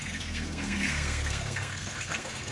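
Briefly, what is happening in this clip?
Vegetable broth simmering in a wok over a portable gas stove: a steady watery bubbling.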